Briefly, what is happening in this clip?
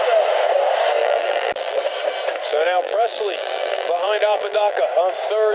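Loud, continuous stadium crowd noise: many voices blending together without pause.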